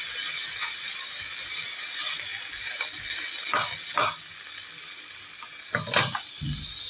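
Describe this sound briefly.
Small pieces of pork belly sizzling in a little oil in a nonstick pan, rendering their fat, with a wooden spoon knocking against the pan now and then.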